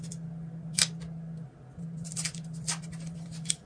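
A plastic USB-C power adapter being handled and its protective plastic wrap picked at. There is one sharp click about a second in, then quick crisp crackles in the second half, over a steady low hum.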